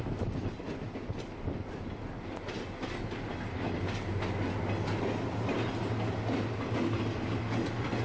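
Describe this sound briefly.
EMD SW1200 switcher locomotive passing with a caboose: its 12-cylinder 567 diesel engine running with a steady low drone, while the wheels click rapidly over the rail joints.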